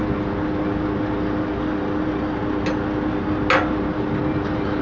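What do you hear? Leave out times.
Diesel engine of a 50-ton truck crane running steadily while it hoists a steel beam.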